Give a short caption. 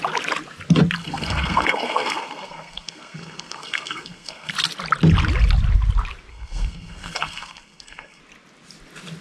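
Kayak paddling: the paddle blade dipping and splashing at irregular intervals.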